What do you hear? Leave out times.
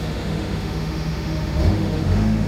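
Car engine running steadily with a low, even hum.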